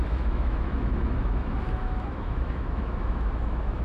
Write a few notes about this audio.
ein- und abfahrt eines sbahn zuges, nachmittags, soundmap nrw: topographic field recordings, social ambiences